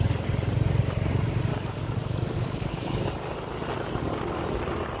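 Motorcycle riding through road traffic, heard from the bike itself: a steady low rumble of engine and road noise.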